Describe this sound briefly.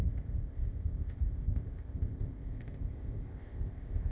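Wind buffeting the microphone of a camera on a moving bicycle, over road rumble.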